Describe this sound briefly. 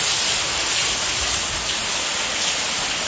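Pressure washer running and spraying a jet of water onto a surface.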